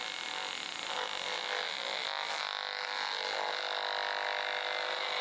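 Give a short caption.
Steady electric buzz from a handheld high-frequency meter's audio output as it picks up the running microwave oven's emissions at a strong reading of around 2,000.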